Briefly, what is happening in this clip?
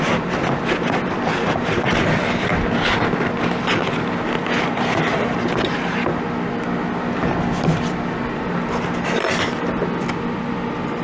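Handling noise from unpacking a cardboard box: scattered clicks, knocks and rustles as foam packing, cardboard and bagged parts are moved.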